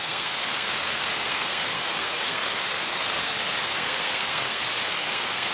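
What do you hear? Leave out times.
Water rushing over rock slabs and down a stepped waterfall: a steady rushing hiss.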